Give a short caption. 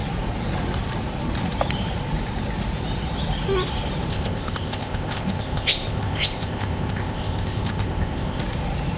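Outdoor ambience: a steady low background noise with short high chirps of birds scattered throughout, and a few faint light clicks such as dry leaves crackling underfoot.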